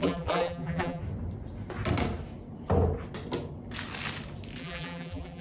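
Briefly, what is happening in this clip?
A few knocks.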